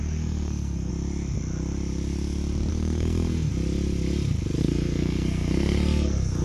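KTM motorcycle engine running under way, its note wavering with the throttle and dipping briefly several times. The level slowly builds.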